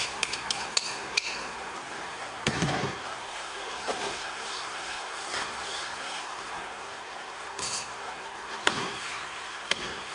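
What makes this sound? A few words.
sizzling sauce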